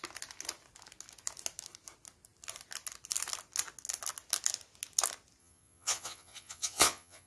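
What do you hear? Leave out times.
Clear cellophane wrap being picked at, torn and peeled off a cardboard perfume box by hand.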